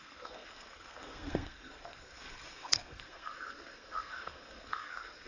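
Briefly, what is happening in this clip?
Small creek flowing faintly.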